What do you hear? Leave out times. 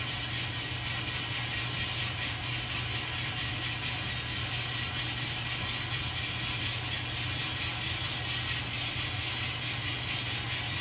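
Small coffee roaster running steadily, roasting a 100 g batch of coffee beans: an even motor hum under a constant fan hiss that does not change.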